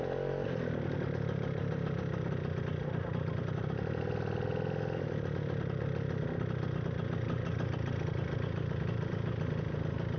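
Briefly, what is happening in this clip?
Motorcycle engine running while riding, with a steady low hum for most of the stretch.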